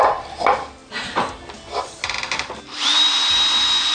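Cordless drill with a 5/16-inch bit boring through the center of a plastic end cap set on a wooden board. A few knocks come first, then about three seconds in the motor spins up to a steady high whine as the bit cuts.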